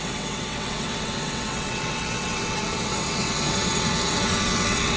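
10 HP double-chamber fine flour grinder (atta chakki) and its 1 HP blower running: a steady machine drone with a few steady whining tones, growing a little louder about three and a half seconds in.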